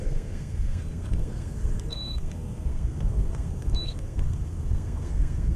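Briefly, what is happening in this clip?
Wind buffeting the microphone: a low rumble that keeps swelling and easing.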